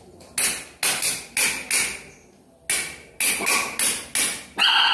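Hand rapping on a metal door grille: about a dozen sharp knocks in irregular clusters. Near the end one knock rings on with a clear metallic tone.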